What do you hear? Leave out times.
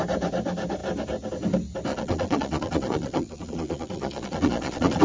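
Coarse 80-grit sandpaper rubbed by hand along the edges of wooden boat ribs in quick, even back-and-forth strokes, smoothing off the sharp edges.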